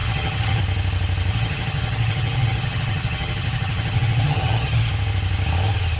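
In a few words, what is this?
motorcycle engine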